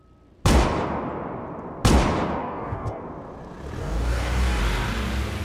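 Pistol shots, loud with long echoing tails: two about a second and a half apart, then a low rumble swelling, then two more shots in quick succession near the end.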